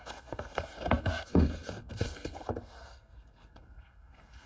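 A folded cardboard game board being handled and opened out on a wooden table: rustling and scraping of the board, with a couple of sharp knocks, the loudest about a second in.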